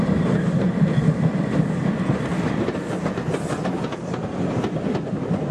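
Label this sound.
steam train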